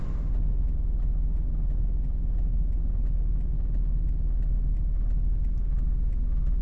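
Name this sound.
car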